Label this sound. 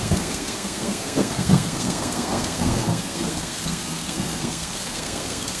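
thunderstorm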